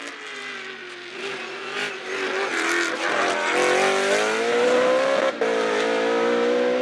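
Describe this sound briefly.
BMW Z4 GT3's 4.0-litre V8 race engine accelerating hard.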